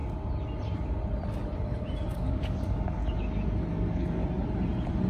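Transperth electric train rolling slowly into the station platform: a steady whine over a low rumble.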